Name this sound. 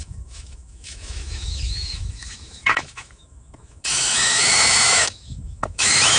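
drill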